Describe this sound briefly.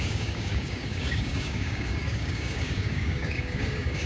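A long rake of covered freight wagons rolling past, with a steady wheel rumble, brief thin wheel squeals now and then, and clacks over rail joints.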